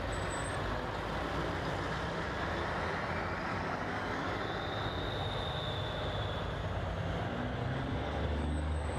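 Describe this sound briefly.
Heavy diesel truck engines running as trucks move off slowly one after another, a deep, steady engine rumble.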